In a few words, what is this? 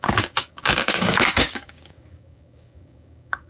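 packaging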